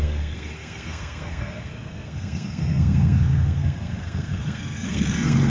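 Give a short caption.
A column of cruiser and touring motorcycles riding past one after another, each engine's sound swelling as the bike comes close and fading as it goes by.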